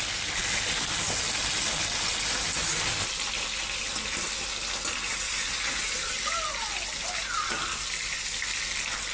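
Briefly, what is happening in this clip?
Rohu fish pieces shallow-frying in a little hot oil in a metal kadai, with a steady sizzle. A spatula turns the pieces, with a few sharp taps against the pan.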